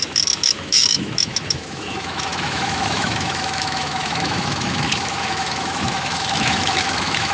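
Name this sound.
fishing reel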